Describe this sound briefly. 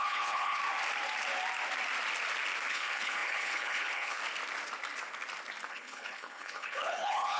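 Audience applauding and cheering to welcome a guest.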